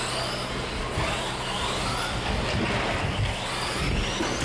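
Several 1/10-scale electric short course trucks with 13.5-turn brushless motors racing on carpet: overlapping high motor whines rising and falling as the trucks accelerate and slow, with several sharp knocks.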